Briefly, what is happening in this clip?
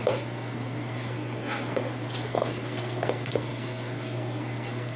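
Kittens at play on a hard wood-look floor: scattered light taps, patters and scuffles as their paws and claws pounce on a wand toy, irregular and coming in small clusters. A faint steady hum runs underneath.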